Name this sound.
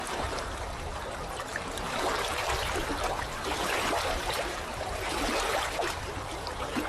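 water lapping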